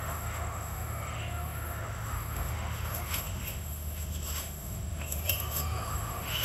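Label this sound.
leaf litter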